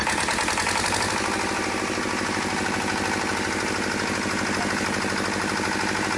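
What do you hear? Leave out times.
Freshly started water-cooled diesel engine of a 20 kVA generator set running.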